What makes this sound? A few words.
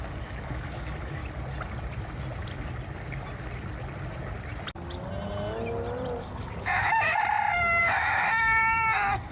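rooster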